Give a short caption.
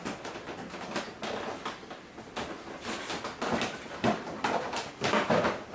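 Hands working a motorcycle's plastic fairing panel loose: scattered clicks, knocks and rubbing of plastic on plastic as it is pulled at its fastenings.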